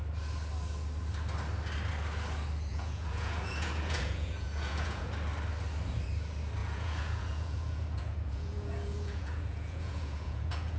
Trieste, Zona Industriale, Italy - boats squeeking at landing stage
boats and gear squeeking and rattling at landing stage
(SD702, AT BP4025)